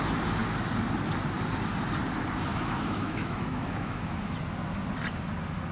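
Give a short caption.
A car drives past on the road.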